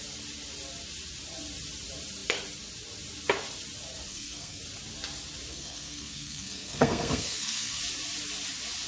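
Sliced onion sizzling steadily in olive oil in a frying pan, with a few sharp clicks. About three quarters of the way through there is a louder knock, and the sizzle grows louder as the pan is tossed.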